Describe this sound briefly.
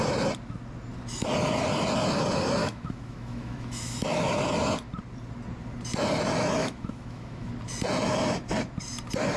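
Bernzomatic hand torch flame hissing in about nine surges, each with a steady tone in it, as it is passed over window tint film to heat-shrink it onto a curved window.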